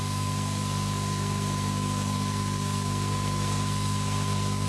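A steady hum of several held low tones with a thin higher tone above them, slowly getting a little louder.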